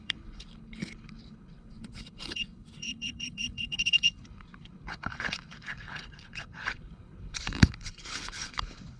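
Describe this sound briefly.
Metal detector pinpointer beeping: one short beep.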